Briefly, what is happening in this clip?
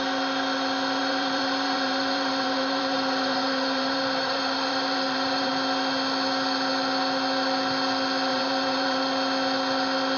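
Ryobi R18HG-0 18 V cordless heat gun running.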